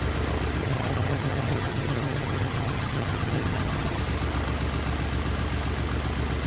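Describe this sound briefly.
Uncowled Continental IO-520-BB fuel-injected flat-six aircraft engine running on the ground, turning its propeller, on its first run after installation.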